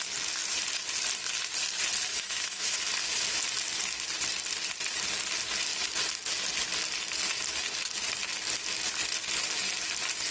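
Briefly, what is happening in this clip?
Chicken pieces frying in a stainless steel pan: a steady sizzle with dense fine crackling and spattering, over a faint steady hum.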